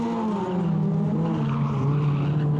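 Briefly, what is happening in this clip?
Honda Civic hatchback's four-cylinder engine driven hard, revs climbing and falling back again and again as it accelerates, brakes and turns, with some tyre squeal.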